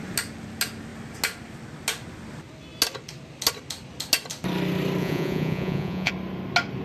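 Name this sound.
hammer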